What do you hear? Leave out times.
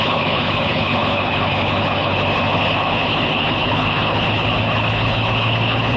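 Alsthom AHK diesel locomotive no. 4222 idling steadily, a loud even engine hum with a higher whine over it.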